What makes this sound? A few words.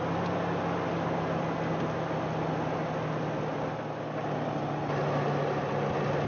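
car engine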